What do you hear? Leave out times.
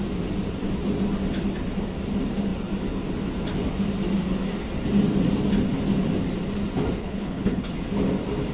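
Diesel train running along the line, heard from inside the driver's cab: a steady engine drone under wheel and track noise, with occasional faint rail clicks.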